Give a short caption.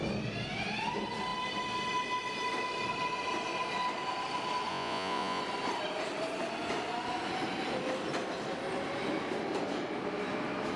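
R142A subway train accelerating out of the station.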